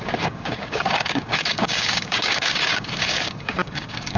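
Thin clear plastic bag around a mini figure crinkling and crackling in the hands, in quick irregular bursts, as it is cut open with scissors.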